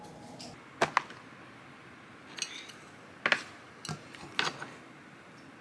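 Several sharp clinks and knocks, spaced irregularly, of dishes and plastic food containers being set down and handled on a tray.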